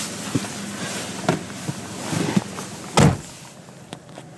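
A car door being shut with a single loud thud about three seconds in, after a few softer knocks and rustles of someone climbing into the seat. The idling engine is heard faintly underneath and is more muffled once the door is closed.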